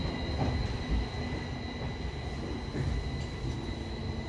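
Tokyo Metro 05 series subway train with permanent-magnet synchronous motor (PMSM) traction, heard from inside the car as it slows into a station. Wheels rumble on the rails in the tunnel, under a steady high whine from the traction drive.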